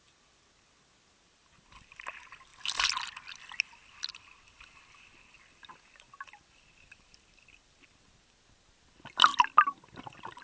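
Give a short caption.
Water sounds picked up by a camera held underwater: irregular bursts of bubbling and sloshing, four in all, the loudest late on, with scattered small clicks in between.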